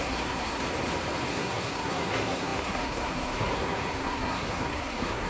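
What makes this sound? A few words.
excavator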